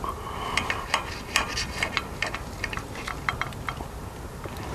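Knife and fork clicking and scraping against a plate while cutting meat: a quick run of small sharp clicks that thins out near the end.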